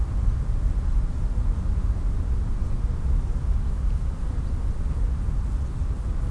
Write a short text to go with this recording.
Soundscape of the Crau, an arid stony desert area. Unfortunately also close to Marseille airport... otherwise it would just be insects and birds. Binaural recording. Artificial head microphone set up on a stone heap. Microphone facing north east. Recorded with a Sound Devices 702 field recorder and a modified Crown - SASS setup incorporating two Sennheiser mkh 20 microphones.